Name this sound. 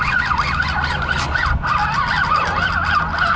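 fishing reel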